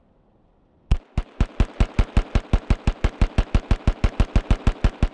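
B&T GHM9 9mm pistol fired semi-automatically in a fast, steady string of shots, roughly seven a second. The string starts about a second in and stops shortly before the end.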